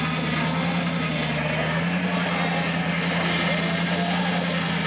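Jeep CJ5's V8 engine running steadily under load as the vehicle crawls up a muddy slope, its pitch rising slightly about two seconds in.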